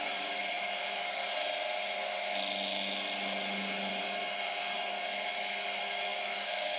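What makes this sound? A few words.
milling machine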